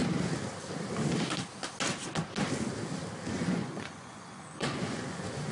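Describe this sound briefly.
Skateboard wheels rolling back and forth on a mini ramp, the rumble swelling and fading with each pass, broken by a dozen or so sharp clacks as the board strikes the coping at the lip.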